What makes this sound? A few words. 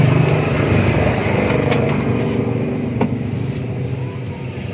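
auto-rickshaw engine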